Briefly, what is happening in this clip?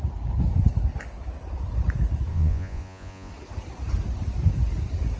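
Wind buffeting a mobile phone's microphone.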